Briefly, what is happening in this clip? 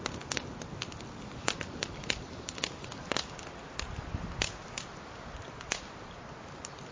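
Wood fire crackling.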